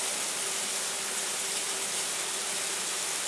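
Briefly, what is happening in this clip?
Small artificial waterfall running over rocks into a pond: a steady rush of falling water, with a faint steady hum underneath.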